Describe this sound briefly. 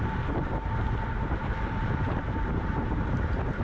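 Wind rushing over a bike-mounted camera's microphone as a road bike rides at racing speed of about 26 to 29 mph.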